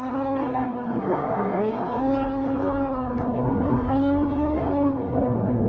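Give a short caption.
Drift car's engine revving up and down under constant throttle changes as the car slides through a corner, with tyre squeal.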